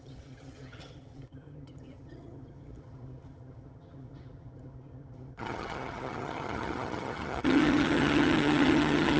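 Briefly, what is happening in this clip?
Water poured into a Vitamix blender jar over soaked almonds and cashews.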